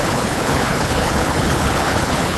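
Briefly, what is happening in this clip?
Heavy rain pouring down on a flooded street: a loud, steady, dense hiss.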